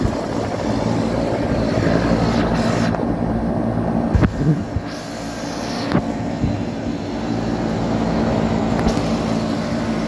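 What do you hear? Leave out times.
Two 2004 Goodman CPLT heat pump outdoor units running in heat mode: a steady compressor hum under the rush of the outdoor fans.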